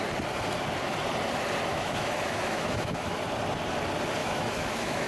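Steady rush of wind and rain against a moving car, with road noise from the tyres.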